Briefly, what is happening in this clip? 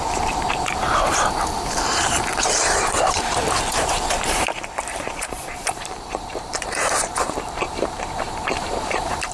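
A person eating grilled meat by hand: biting and chewing, with small clicks and knocks from handling a wooden plate and a wooden cup.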